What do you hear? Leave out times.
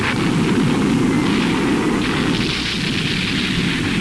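Artillery fire and shell explosions as a continuous heavy rumble.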